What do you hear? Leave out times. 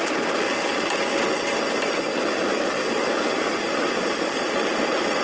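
Pot of ramyeon water boiling steadily on the stove.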